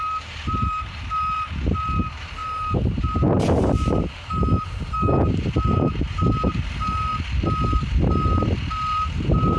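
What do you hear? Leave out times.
Box truck's reversing alarm sounding steady, evenly spaced single-pitch beeps as the truck backs up, over the low running of its engine.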